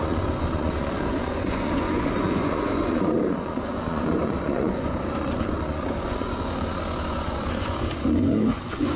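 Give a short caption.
Enduro dirt bike's engine, heard close from the rider's helmet, revving up and easing off again and again with the throttle while riding singletrack.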